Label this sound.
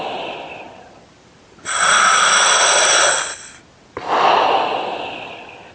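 breathing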